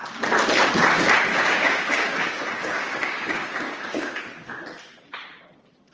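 Audience applauding, beginning just after the start and dying away over the last couple of seconds.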